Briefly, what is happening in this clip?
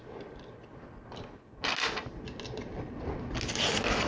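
Plastic LEGO bricks being handled and pressed together: scattered clicks and snaps.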